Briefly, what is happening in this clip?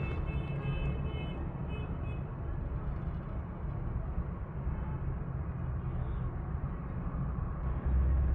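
Steady background hum and murmur of a large stone building.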